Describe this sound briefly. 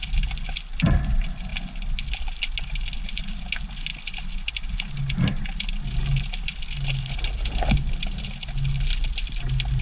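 Underwater sound through an action camera's housing just below the surface: water sloshing and moving, with many scattered sharp clicks and crackles.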